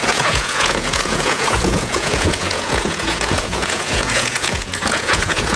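Blue 260 latex twisting balloons being handled and pulled through a joint, squeaking and rubbing against each other in a continuous run of many short, crackly squeaks.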